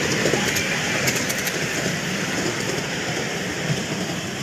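A 7¼-inch gauge miniature railway train rolling past on its track and moving away: a steady rumble of wheels on rail with a few light clicks, slowly fading.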